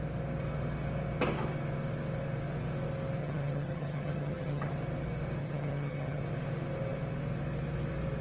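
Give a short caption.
Steady mechanical hum of laboratory machinery with a constant tone in it.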